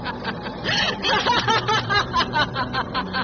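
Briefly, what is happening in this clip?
A woman laughing at length, a long run of quick ha-ha pulses, with a faint steady low hum underneath.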